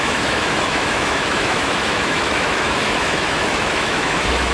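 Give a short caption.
Water gushing out of a corrugated culvert pipe and splashing into a shallow creek.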